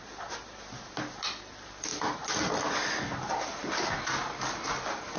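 Papers and folders handled on a desk: scattered clicks, taps and paper rustles, busier from about two seconds in, then two louder knocks on a door near the end.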